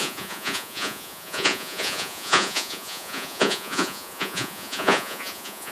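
Scattered light taps and clacks, a few each second at uneven intervals, from plastic bath toys handled and knocked against a bathtub.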